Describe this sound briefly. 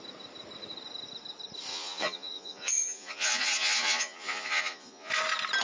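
Ice cubes clinking and clattering into a tall glass in quick runs.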